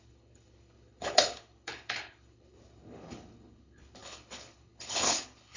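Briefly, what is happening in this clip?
Handling of kitchen spice containers: glass and plastic jars knocking on the counter and a plastic lid pried off a tub, heard as a series of separate clicks, knocks and short rustles.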